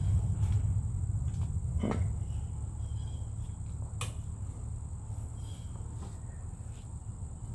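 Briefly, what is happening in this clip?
Steady high-pitched insect chorus droning through the woods, with faint short chirps repeating underneath.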